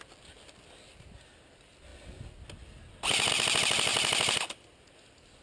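Airsoft rifle firing one full-auto burst of about a second and a half, a rapid even rattle of shots about halfway through.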